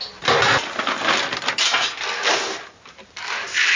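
Horse feed pellets poured into a rubber feed pan: a rattling, hissing pour of about two seconds, then a few shorter rattles near the end.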